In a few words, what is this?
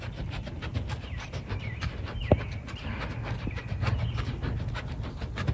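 horse hooves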